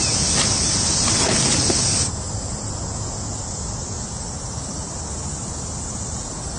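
Steady high-pitched insect chorus that drops suddenly to a quieter level about two seconds in, then carries on, with a few light clicks before the drop.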